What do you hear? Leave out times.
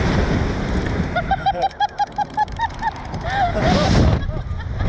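A man and a woman laughing and shrieking on a Slingshot reverse-bungee ride, in rapid choppy bursts and short high squeals. Wind rushes over the on-ride camera's microphone.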